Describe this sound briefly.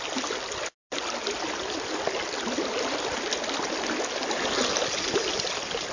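Rushing river current.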